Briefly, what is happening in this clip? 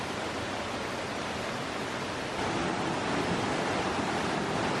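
Fast-flowing river water rushing over rocks.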